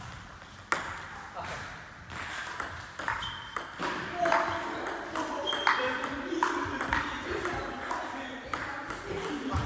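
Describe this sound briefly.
Table tennis rallies: the ball clicks off the rackets and bounces on the table in a quick, uneven series of sharp pings and clacks.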